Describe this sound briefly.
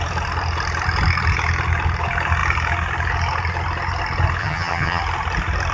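Belarus 510 tractor's diesel engine running steadily while working with a laser land leveller.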